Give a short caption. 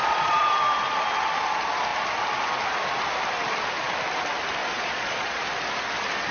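A large concert audience applauding.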